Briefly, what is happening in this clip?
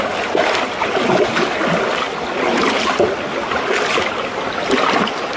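Shallow rocky stream running.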